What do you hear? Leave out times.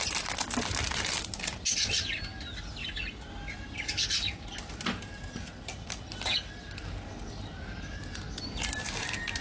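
Plastic candy-bar wrappers crinkling and tearing open in bursts as hands handle and unwrap them. A bird chirps repeatedly in the background.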